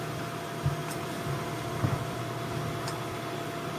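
Steady low machine hum of room tone, with two faint knocks about one and two seconds in.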